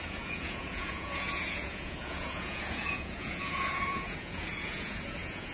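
Loaded freight train's boxcars and hopper wagons rolling past, a steady noise of steel wheels on rails, with a few brief high squeals.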